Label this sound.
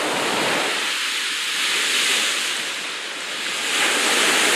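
sea waves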